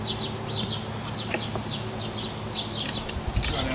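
A small bird chirping in a quick series of short high calls, about three a second. A single sharp click comes about one and a half seconds in, and a few low knocks near the end.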